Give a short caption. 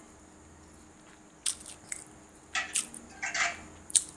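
Close-up open-mouthed chewing of a mouthful of rice and fish: scattered wet clicks and smacks.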